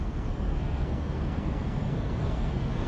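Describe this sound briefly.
Road traffic on a busy city street: a steady low rumble of car and motorcycle engines and tyres.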